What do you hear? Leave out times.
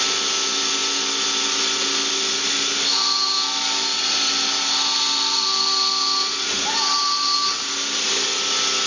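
Strippit LVD CNC hydraulic press brake running, its hydraulic pump giving a steady hum.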